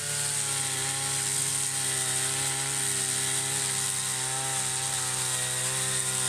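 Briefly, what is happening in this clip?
Petrol brush cutter engine running steadily while cutting tall grass and weeds, its pitch wavering gently up and down as the load changes.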